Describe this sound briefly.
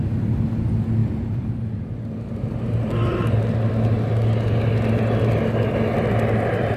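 S gauge model train running on track.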